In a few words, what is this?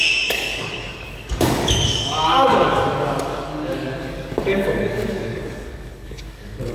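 badminton racket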